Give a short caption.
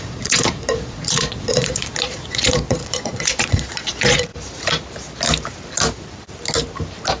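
Hands stretching, folding and squeezing slime, making sharp pops and crackles.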